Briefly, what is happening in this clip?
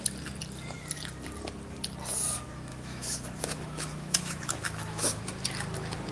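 Close-up chewing and biting of a mouthful of green papaya salad with noodles, wet mouth sounds broken by many short sharp clicks, a few of them louder.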